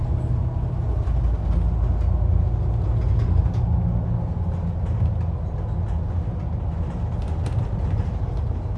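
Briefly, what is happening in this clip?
Cabin noise inside a moving bus: a steady low rumble of engine and road, with a few light clicks and rattles.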